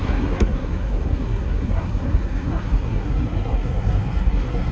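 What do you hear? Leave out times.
Mercedes-Benz C63 AMG's V8 idling steadily, heard from inside the cabin.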